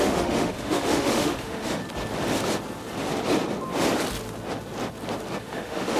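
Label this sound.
steam vent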